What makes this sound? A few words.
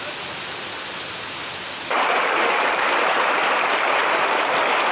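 waterfall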